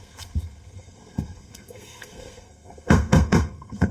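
A wooden spoon stirs rice in a steel pot with faint scrapes, then is knocked sharply against the pot several times in quick succession about three seconds in, shaking off the rice.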